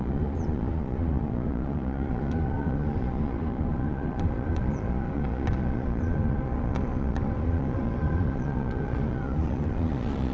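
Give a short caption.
Steady low engine rumble.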